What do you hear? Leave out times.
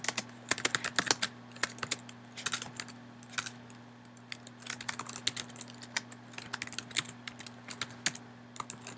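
Typing on a computer keyboard.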